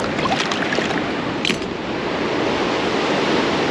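Surf breaking on a beach, a steady rush of waves with some wind. A few short sharp sounds stand out in the first two seconds.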